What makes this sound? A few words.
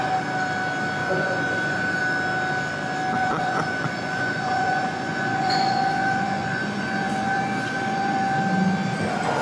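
hydraulic pump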